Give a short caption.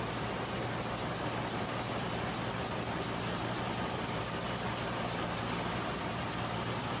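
Rice combine harvester running steadily with a constant engine drone and a fast, even ticking from its machinery.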